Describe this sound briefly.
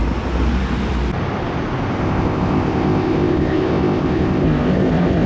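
A motor vehicle running and speeding up, its pitch rising as it grows louder.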